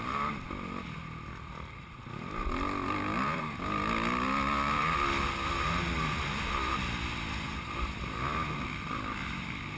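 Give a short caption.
Honda CRF250R's single-cylinder four-stroke engine revving hard and dropping back again and again as the rider accelerates, shifts and slows around a motocross track.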